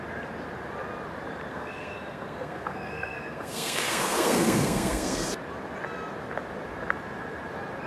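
Broadcast transition whoosh: about three and a half seconds in, a loud rushing sweep falls in pitch for under two seconds and cuts off suddenly as the on-screen graphic comes in. Under it runs faint stadium ambience with distant voices.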